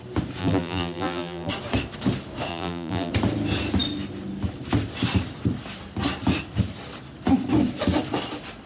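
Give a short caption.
Boxing gloves punching a duct-taped heavy bag, a steady stream of impacts in quick, irregular bunches. Sharp exhaled breaths come out with the punches.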